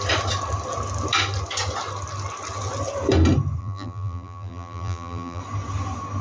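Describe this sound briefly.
Tomato and coconut fish curry bubbling in a pan on high heat, with a wooden spatula clicking against the pan as the sauce is spooned over the fish.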